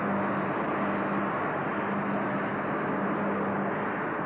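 Steady machinery noise in a rail workshop, an even rushing sound with a low hum under it, holding level throughout.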